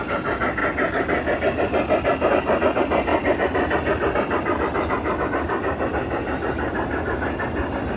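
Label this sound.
model train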